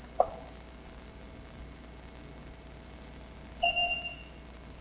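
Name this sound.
room tone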